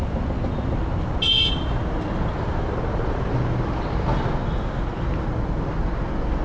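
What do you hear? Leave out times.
Steady wind rumble and road noise from riding an electric scooter through street traffic.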